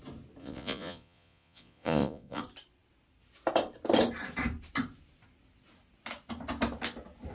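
Steel F-clamps being unscrewed, lifted off and laid down on a wooden workbench: several bouts of metallic clanks and knocks, the loudest about one and a half seconds in.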